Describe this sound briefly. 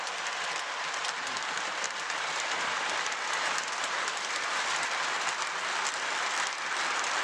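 Model steam locomotives double-heading a passenger train around a layout.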